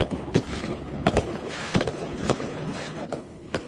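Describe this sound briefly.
Aerial fireworks going off: a rapid run of bangs and crackling.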